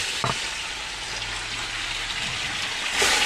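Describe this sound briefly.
Mojarras (tilapia) frying in oil in a pot over a wood fire.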